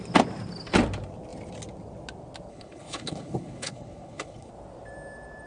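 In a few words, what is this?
handling noise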